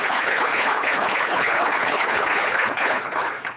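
Audience applauding steadily, then fading briefly and cutting off abruptly near the end.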